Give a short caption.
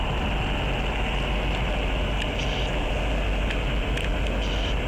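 Diesel locomotives of a Union Pacific container train under way onto a bridge: a steady, heavy engine rumble with a few faint clicks.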